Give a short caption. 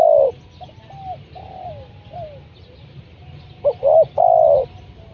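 Spotted dove cooing over and over in short rolling phrases of a few notes each.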